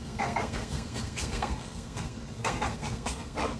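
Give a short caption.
Felt-tip marker scratching across paper in short, irregular strokes as words are written by hand, over a faint steady hum.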